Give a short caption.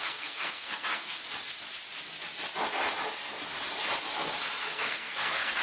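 Compressed-air blow gun blowing dust off a sanded plastic bumper repair.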